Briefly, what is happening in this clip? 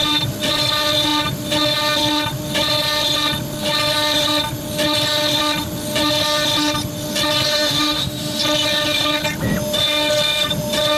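CNC router running a cut through a wooden board.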